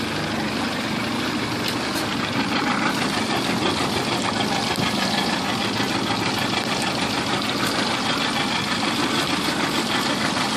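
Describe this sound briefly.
Motorboat engine idling, a steady drone, with a few light knocks now and then.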